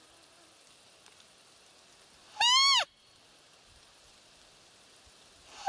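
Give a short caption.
Roe deer call (manok) blown in short squeaks imitating a doe, to lure a rutting roebuck.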